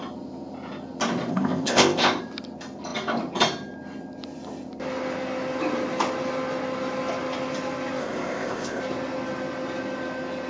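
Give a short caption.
Metal clanks and knocks at a pet cremation furnace as the attendant works at its loading mouth.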